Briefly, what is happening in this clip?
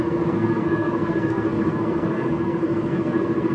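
Steady engine and road noise inside a Chevrolet's cabin while cruising at about 60 mph, with a constant pitched hum over the rush.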